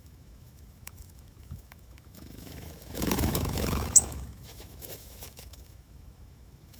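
Songbirds, a northern cardinal among them, flushing off the snow together: a whir of wingbeats lasting about a second, with one sharp high chip near its end.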